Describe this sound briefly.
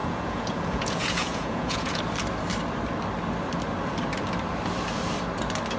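Aluminium foil crinkling and crackling in irregular bursts as it is folded and crimped by hand around stuffed mushrooms, over a steady background hum.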